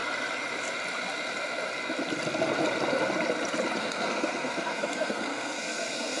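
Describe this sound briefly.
Underwater sound of scuba divers breathing through regulators: a steady watery hiss.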